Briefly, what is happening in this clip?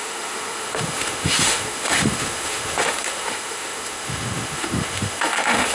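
Honeybees from a large, disturbed colony buzzing steadily in the air, with scattered sharp knocks and cracks of old wooden siding boards being pried and pulled off the wall.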